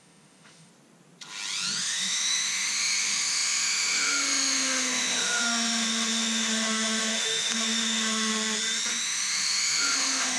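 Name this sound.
rotary tool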